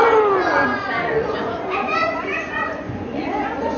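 Background chatter of visitors and children's voices, with one high, drawn-out voice that rises and falls in the first second.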